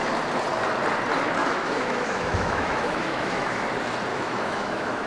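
Audience applauding steadily, the claps merged into an even wash of sound.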